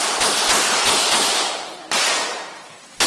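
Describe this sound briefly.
Handgun fired in a practical shooting stage.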